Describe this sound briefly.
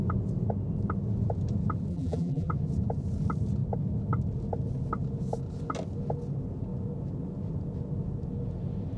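Cabin sound of a Cupra Born electric car driving: a steady low road and tyre rumble with no engine note.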